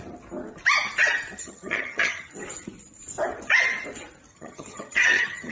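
A dog barking in a series of short, high barks, about seven of them, several in quick pairs.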